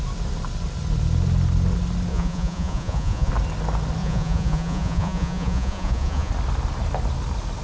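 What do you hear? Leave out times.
A vehicle engine running steadily, a low hum with a hiss over it.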